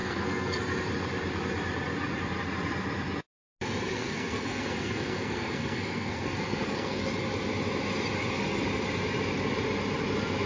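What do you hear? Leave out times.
Rice combine harvesters, a WD105 Pro and an FMWorld WD115 Pro, running steadily while harvesting: engine and threshing noise.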